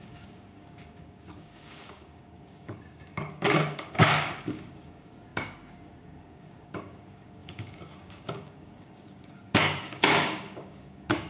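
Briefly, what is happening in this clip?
Large kitchen knife chopping through corn cobs onto a wooden cutting board.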